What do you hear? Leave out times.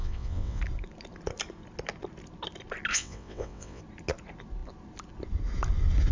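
Close-miked ASMR mouth sounds: wet mouth clicks and lip smacks, with several muffled low swells.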